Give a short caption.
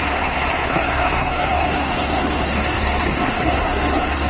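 Eicher 380 tractor's diesel engine running steadily under load as it drives a rotavator through flooded paddy mud. It gets louder.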